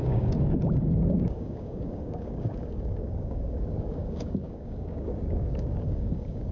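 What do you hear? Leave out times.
Wind rumbling on the microphone over sea water washing against a small rowing boat, steady with a few faint clicks.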